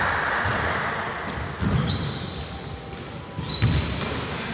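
Basketball bouncing on a hardwood gym court during play, with a few dull thumps, and two short high sneaker squeaks about two seconds in and again near the end.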